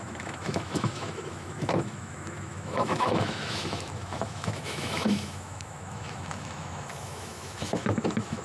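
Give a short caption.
Scattered clicks and knocks of a plastic air intake hose and its clamps being fitted by hand at the throttle body.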